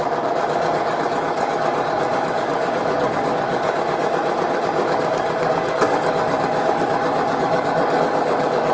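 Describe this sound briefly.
Bernette Academy sewing machine running steadily at a fast, even stitch rhythm, stitching an automatic buttonhole under foot-pedal control.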